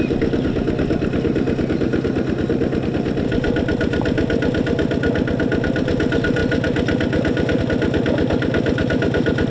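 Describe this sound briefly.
Single-cylinder diesel engine of a Kubota two-wheel walking tractor running steadily under load as it pulls a disc plough through wet rice-field soil, with a fast, even chugging beat.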